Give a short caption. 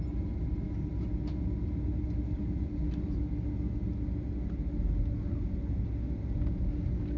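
Cabin noise inside a Boeing 767-300ER taxiing: a steady engine drone with a low rumble beneath.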